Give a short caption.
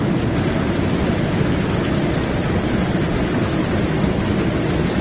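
Steady, even rushing noise like running water or rain, with no tune, beat or voice standing out.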